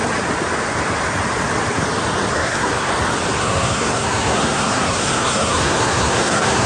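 Waterfall rushing: a steady, even noise of falling water that grows slightly louder toward the end.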